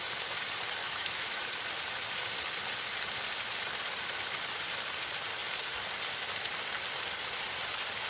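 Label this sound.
waterfall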